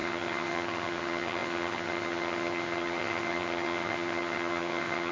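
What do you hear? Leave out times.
Echo backpack leaf blower's two-stroke engine running steadily, a constant rushing drone that holds at one speed with no revving.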